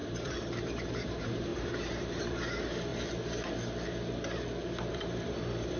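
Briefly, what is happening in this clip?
Metal spatula scraping, tapping and clinking on the frozen steel plate of a rolled ice cream machine, with scattered sharp clicks, over the machine's steady low hum.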